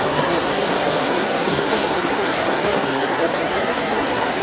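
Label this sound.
fountain firework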